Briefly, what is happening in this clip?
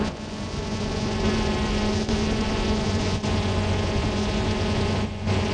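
Multirotor drone's motors and propellers humming steadily over wind noise, the pitch shifting a few times as the drone changes speed.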